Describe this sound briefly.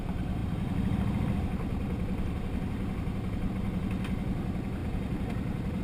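Motorcycle engine running steadily at low revs, a low even drone with a fast regular pulse.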